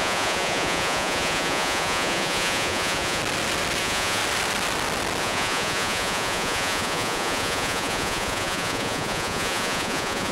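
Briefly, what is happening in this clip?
Race kart's small petrol engine running hard at racing speed, heard loud and distorted from a camera mounted on the kart, mixed with wind noise on the microphone.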